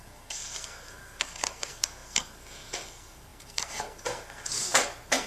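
Irregular light clicks, taps and short rustles of a small child handling plastic toy pieces on a wooden table, about a dozen scattered through the few seconds, busiest near the end.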